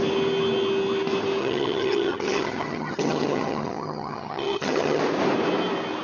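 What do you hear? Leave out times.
Emergency vehicle siren, moving from fast up-and-down sweeps into steady held tones.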